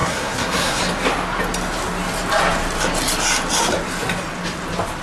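A carving knife sawing through a stuffed pork fillet roll roast on a wooden cutting board: irregular scraping strokes of the blade, with a few louder strokes about two and a half and three and a half seconds in.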